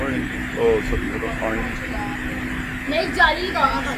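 Indistinct voices speaking in short bursts, over a steady low hum.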